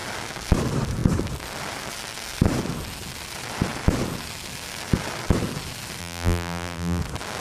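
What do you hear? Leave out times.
Argento Expression 13-shot 30 mm firework battery firing.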